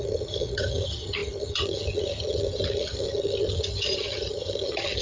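A few light clinks of a metal fork and spoon against plates and plastic bowls while eating, the sharpest about one and a half seconds in, over a faint steady hum.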